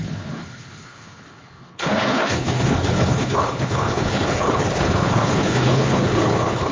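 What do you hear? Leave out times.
Triumph TR3's four-cylinder engine with twin SU carburettors running.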